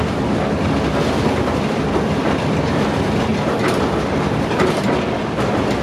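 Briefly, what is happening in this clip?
Inside an old Tosaden 200-series street tram (car 205) under way: a steady rumble of steel wheels on the rails, with irregular clicks and knocks over rail joints and an occasional faint whine.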